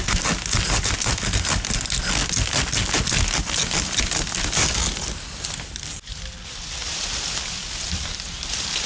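Victorinox Huntsman pocket-knife saw cutting through a green bamboo cane in quick, rapid strokes for about five seconds. After that comes a steadier rustle of leafy bamboo canes being handled, with a few light clicks.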